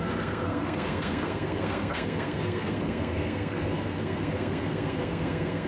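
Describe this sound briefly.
Hotpoint Direct Injection front-loading washing machine in the wash phase of a cotton 40 °C cycle, its drum turning a wet load of a dog bed, toys and mops: a steady rumbling hum with scattered sharp clicks and knocks.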